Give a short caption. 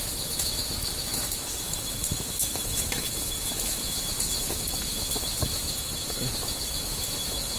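Insects buzzing steadily in high, fast-pulsing bands.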